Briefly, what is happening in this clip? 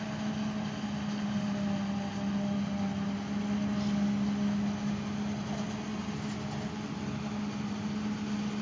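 Self-propelled forage harvester and tractor diesel engines running steadily as maize is chopped and blown into the trailer, a constant drone with a strong low hum.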